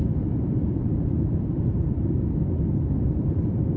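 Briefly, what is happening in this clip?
Steady cabin rumble of a Boeing 737 MAX 8 in its climb after takeoff, heard from a window seat: its CFM LEAP-1B engines and the airflow over the fuselage. A faint steady whine runs above the rumble.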